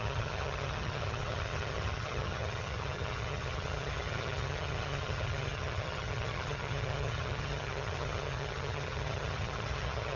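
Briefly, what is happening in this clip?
Diesel engine of a vintage Zetor Crystal 8011 tractor running steadily at an even pitch, a strong low drone with no change in speed.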